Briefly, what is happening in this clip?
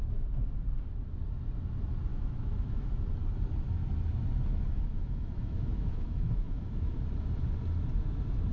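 Steady, loud low rumble of a vehicle in motion.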